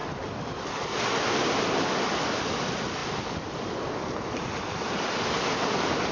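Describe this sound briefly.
Small lake waves breaking and washing up a sandy shore among boulders.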